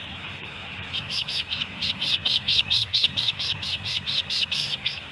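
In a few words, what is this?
osprey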